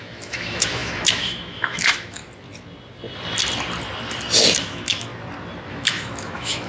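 Close-miked eating sounds: chewing and wet mouth smacks on a mouthful of khichdi, with soft squishes of fingers mixing the rice and lentils on the plate. Sharp wet clicks come at irregular intervals, the loudest about four and a half seconds in.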